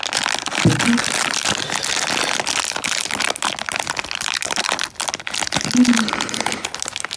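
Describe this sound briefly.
A plastic blind-bag wrapper crinkling as it is handled and torn open by hand: a constant stream of crackles with sharper snaps in among them.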